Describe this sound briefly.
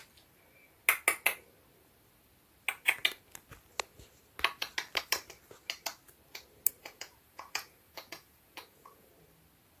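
Sharp, short clicks in quick irregular runs.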